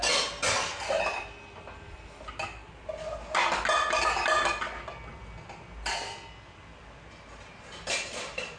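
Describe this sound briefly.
Stainless steel pots, bowls and plates clanking and clinking as a baby handles them and knocks them together.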